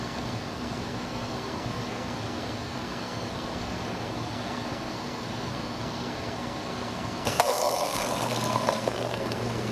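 Steady low hum, then about three-quarters of the way in the Bevi water dispenser starts pouring: its pump hums and water streams from the spout into a cup with a rushing noise.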